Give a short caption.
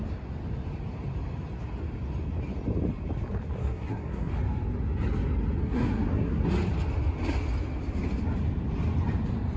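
Freight cars rolling past close by: a steady rumble of steel wheels on the rails with scattered clanks, as the train slows down without braking.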